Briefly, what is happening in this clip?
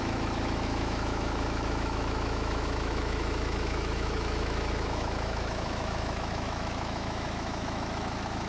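BMW N47 four-cylinder diesel engine idling steadily, with its clutch newly replaced to cure a shaking vibration at tick-over.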